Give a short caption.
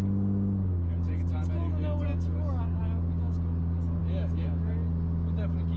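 A car engine droning at a steady cruise, holding one low pitch.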